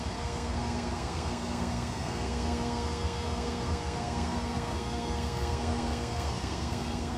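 Idling locomotives' blowers and machinery running with a steady whirring drone, with a faint low hum that comes and goes about once a second.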